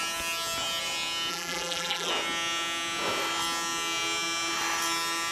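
Electric hair clipper switched on just after the start, then buzzing steadily with a few brief swells of noise.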